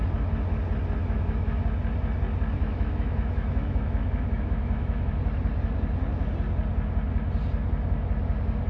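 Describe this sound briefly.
G22 diesel locomotive's engine running with a steady low pulse as it moves slowly along the track.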